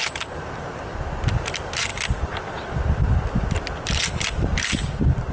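Short, sharp clicks, mostly in close pairs about every two seconds, over a low, irregular rumble.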